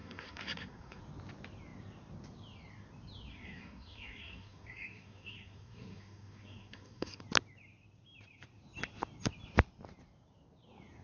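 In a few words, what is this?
bird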